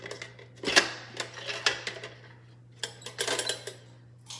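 Light clicks and clatters of the plastic Bean Boozled game box and its jelly beans being handled on a tabletop, scattered single clicks with a quick run of them in the middle.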